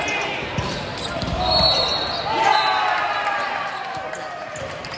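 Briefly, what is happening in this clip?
Indoor volleyball play in a large gym: the ball being struck, shoes squeaking on the court floor, and players shouting and calling, echoing in the hall.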